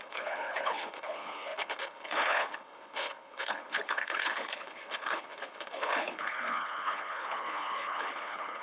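Sony EV-C8u Video8 cassette deck's eject mechanism whirring briefly as the cassette compartment opens, then an 8mm cassette rattling in with a string of sharp plastic clicks and clacks as the lid is shut. After that the deck's mechanism runs with a steady, slightly pitched whir.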